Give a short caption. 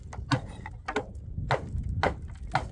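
Small mason's pick (tisheh) chipping old cement mortar off a roof edge.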